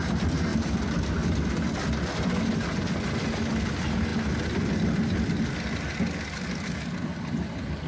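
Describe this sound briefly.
ARP EZ 100 single-shaft shredder running under load, its toothed rotor grinding scrap against the comb-edged counter-knife: a loud, continuous grinding noise with many small irregular cracks.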